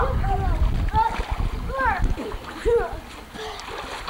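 Children swimming in a pool, splashing, while high-pitched voices call out in short bursts. A low rumble sits under the first second.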